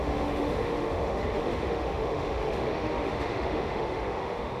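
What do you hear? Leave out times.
The 18048 Vasco da Gama–Shalimar Express approaching and running through the station without stopping.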